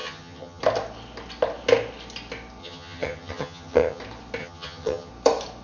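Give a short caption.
A spoon pressing cooked jabuticabas against a pasta colander to squeeze out their juice.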